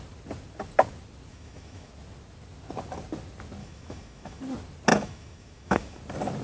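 Kick scooter knocking against the pavement during tricks: a few scattered sharp clicks and knocks, the loudest about a second in, over a faint background.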